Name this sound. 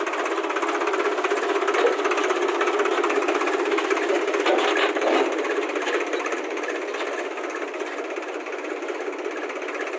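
engine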